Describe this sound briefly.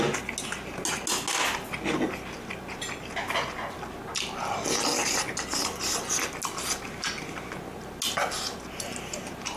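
Close-miked eating sounds: a spoon clicking against a small plate and dishes.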